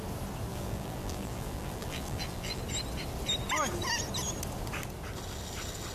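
A dog whines in a quick run of short, high, arching cries about three and a half seconds in, over a steady low outdoor background.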